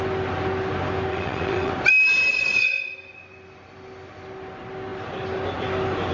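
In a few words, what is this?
train horn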